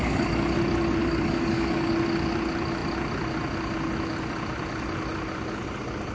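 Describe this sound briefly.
Highway traffic going by a stopped vehicle on the road shoulder.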